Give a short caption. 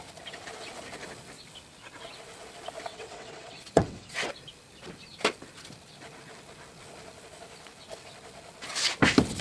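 Foundry molding sand being scooped, riddled through a screen and worked by hand into a flask.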